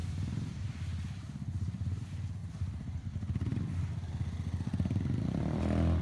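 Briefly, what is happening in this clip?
Motorcycle engine running at a steady low idle.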